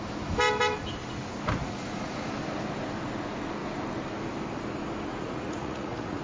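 A car horn sounds one short toot about half a second in. A steady background hum of outdoor traffic and car noise follows.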